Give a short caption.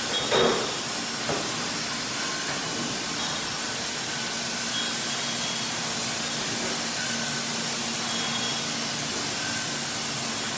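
Automated bottle filling and capping line running.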